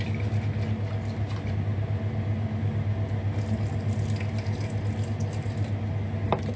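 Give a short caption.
A small motor's steady low hum, as from a kitchen appliance.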